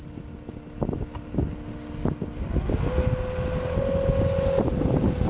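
Caterpillar 259D compact track loader carrying a full bucket of dirt, its diesel engine running with a steady hum and a few sharp clanks. A steady whine comes in about halfway through.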